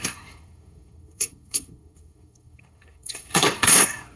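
A person tasting mashed potatoes: a few faint clicks, then a short spell of lip smacking and chewing near the end, the loudest sound here.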